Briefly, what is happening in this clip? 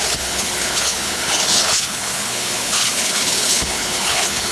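Aqua Pro Vac carpet extractor running, its upholstery tool sucking water out of a cloth car seat in repeated strokes.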